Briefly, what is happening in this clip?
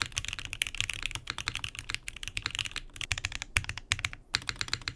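Typing on a KBDfans Taco75 mechanical keyboard: lubed and filmed Gateron Uhmknown switches in a top-mounted polycarbonate plate with no foam, under GMK Minimal keycaps.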